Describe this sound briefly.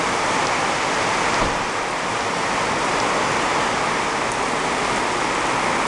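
Heavy thunderstorm rain pouring down steadily on pavement.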